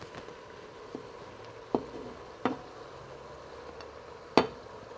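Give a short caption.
Cooked sausage being pushed off a plate into a cooking pot: a few short, sharp clicks of the plate knocking against the pot's rim.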